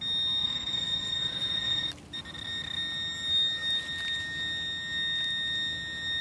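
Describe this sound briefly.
Handheld metal-detecting pinpointer probe sounding its alert in the soil: a few short beeps.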